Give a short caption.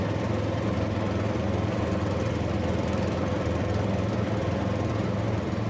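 Heavy-haul tractor unit's diesel engine running steadily under load, pulling a low-loader trailer carrying a 100-ton excavator up a steep hairpin climb: a continuous low drone.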